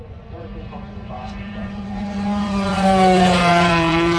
Unnamed Road, Derby, UK - british motorcycle grand prix 2006 ... 125 warm up
british motorcycle grand prix 2006 ... 125 warm up ... one point stereo mic to mini disk ... commentary ...
England, United Kingdom, 2 July 2006, 09:00